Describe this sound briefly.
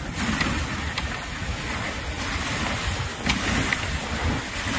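Dog sled runners hissing over snow under a steady rumble of wind on the microphone, with a few faint clicks.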